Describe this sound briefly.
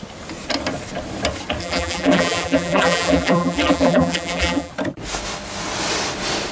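A steel threading die in a hand-held holder cutting a thread onto a steel rod held in a lathe chuck, the chuck turned by hand. The cutting comes as uneven bursts of metal scraping and rasping, the first ones with a faint squeal, and later a run of quick scrapes and clicks.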